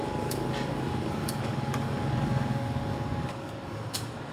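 Street-food stall ambience: a steady hum and low rumble of traffic, with several sharp clinks of dishes and utensils.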